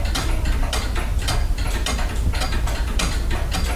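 Rebuilt 150-year-old Ingraham pendulum clock movement ticking steadily at about two ticks a second, running evenly after its repair.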